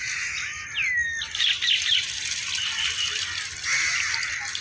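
Birds chirping and calling, with a curving whistle about a second in and a quick run of chirps just after. Beneath them, water splashes and trickles as a bucket is poured into the open end of a water pump's pipe to prime it.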